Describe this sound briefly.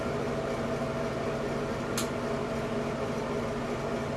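Light-and-fan combination unit running steadily.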